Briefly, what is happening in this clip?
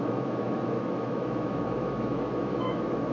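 Otis hydraulic elevator car rising under power: a steady ride hum from the running hydraulic pump, with a thin high whine over it. It runs smoothly, a healthy sound.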